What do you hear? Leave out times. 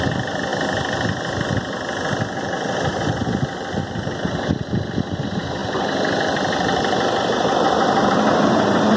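Ford Figo's engine idling steadily during an HHO carbon clean.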